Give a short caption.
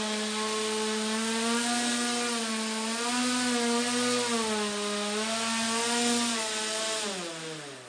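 Single-copter drone's propeller motor running with a steady buzzing whine that wavers slightly in pitch.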